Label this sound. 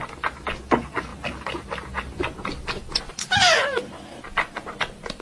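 animal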